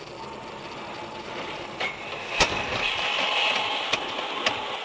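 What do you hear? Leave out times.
Steady road and engine noise heard inside a moving car.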